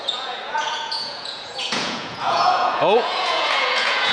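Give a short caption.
Indoor volleyball rally in a gymnasium.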